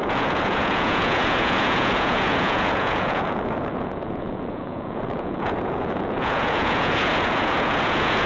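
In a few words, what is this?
wind noise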